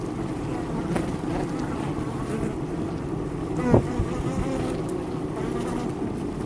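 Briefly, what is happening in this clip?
Honey bees at a hive humming steadily, with the close buzz of many bees.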